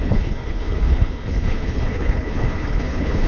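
Suzuki V-Strom 800DE's parallel-twin engine running as the motorcycle rides along, under heavy wind rumble on the microphone.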